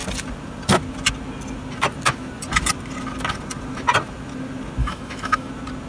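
Irregular small clicks and taps, one every second or so, as a wah pedal's circuit board and a short wire are handled and knocked against the open pedal housing.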